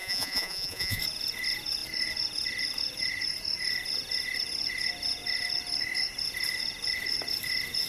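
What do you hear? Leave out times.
Chorus of night insects: several steady, pulsing trills at different pitches that keep going without a break. A few faint knocks come through underneath.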